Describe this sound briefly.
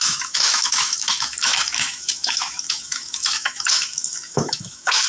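An egg frying in hot oil in a pan, sizzling with many sharp crackles and spits.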